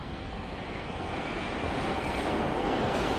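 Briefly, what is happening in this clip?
R179 New York City subway train pulling into the station.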